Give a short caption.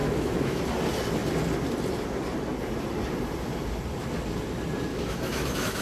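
R68A New York City subway train pulling into a station.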